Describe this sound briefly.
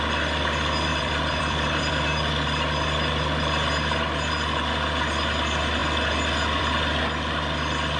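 Truck-mounted borewell drilling rig running steadily, its engine giving a deep hum under a loud, continuous rush of water gushing up out of the newly struck borehole.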